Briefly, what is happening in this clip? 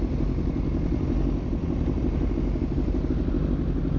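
A group of inline-four sportbike engines idling together at a stop, a steady hum.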